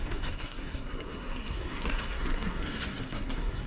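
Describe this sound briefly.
Wind buffeting the GoPro's microphone while a 170mm enduro mountain bike rides fast down dirt singletrack. Under the wind rumble are the noise of tyres on the trail and frequent sharp clatters as the bike hits bumps.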